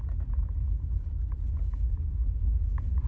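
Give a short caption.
Steady low rumble of road and engine noise inside a 2003 Buick Regal on air suspension, driving over a rough, patchy road.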